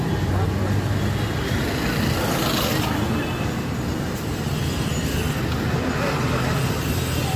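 Street traffic: vehicle engines running steadily with a low hum and road noise.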